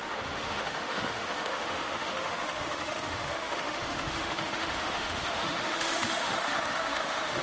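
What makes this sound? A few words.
truck engine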